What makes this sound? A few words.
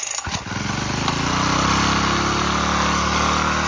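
brush cutter engine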